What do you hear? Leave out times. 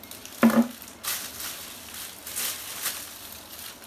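A plastic carrier bag rustling and cardboard food boxes being handled on a table.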